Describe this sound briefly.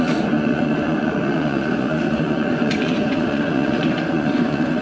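Outdoor propane burner under a large aluminium boil pot, burning with a steady rushing noise over the rolling boil. A few light knocks and clicks come as the crabs go into the basket and a paddle works in the pot.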